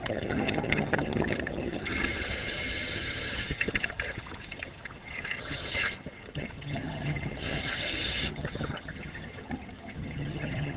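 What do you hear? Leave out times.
Scuba diver breathing through a regulator underwater.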